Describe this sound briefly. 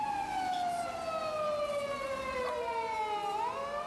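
Boston terrier howling, set off by an ambulance: one long loud howl whose pitch holds.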